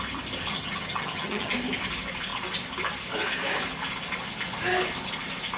中城里, Yuli Township - In Hostel
In Hostel, The sound of water
Hualien County, Taiwan